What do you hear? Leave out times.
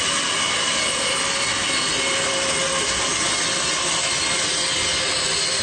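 Sawmill band saw running steadily as it rips a long slab of banyan wood, with a constant high whine over the cutting noise.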